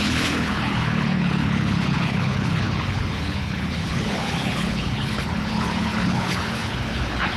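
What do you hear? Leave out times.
Workshop background sound.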